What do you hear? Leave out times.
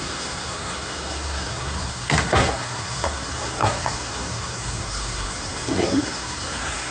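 Fish frying in a pan on the stove: a steady sizzle.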